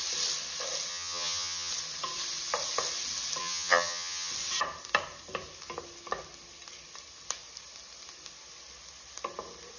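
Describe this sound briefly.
Chopped onion sizzling as it fries in hot oil in a pot, with a wooden spoon stirring and knocking against the pot.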